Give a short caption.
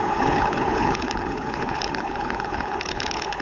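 Traxxas Slash Ultimate electric RC truck running, heard from a camera on board: a steady motor and gear whine with rattles and frequent clicks and knocks from the chassis.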